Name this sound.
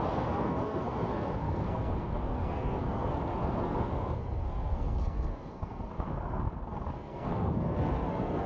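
wind noise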